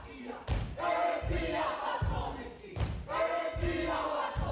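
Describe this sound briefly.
A group performing a haka.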